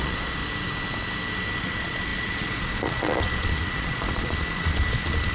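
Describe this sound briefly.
Computer keyboard typing, faint.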